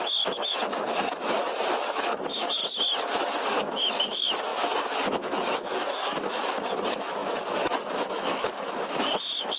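Loud protest crowd din of many voices and shouts, with pea whistles blown in short trilling blasts about four times.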